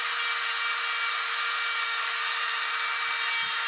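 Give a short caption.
Handheld electric rotary grinder running continuously at a steady whine, its bit grinding into the wood of a ficus trunk to round off and smooth a trunk-chop wound.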